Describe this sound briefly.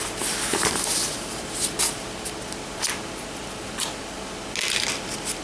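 Stiff paper rustling with a scattering of small clicks and taps as a hand-built circuit mounted on the paper card is picked up and handled.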